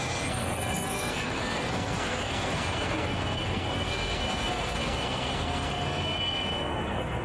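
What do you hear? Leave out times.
Steady rumble of busy city street traffic, with a few faint high squeals mixed in.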